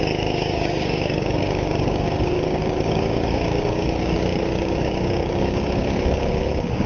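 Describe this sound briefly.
Go-kart engine heard on board while lapping, running steadily with its pitch rising and falling again and again as the throttle is opened and eased through the corners.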